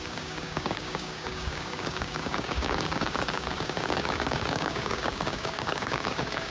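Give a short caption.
Steady rain falling, with a dense patter of individual drops striking nearby surfaces.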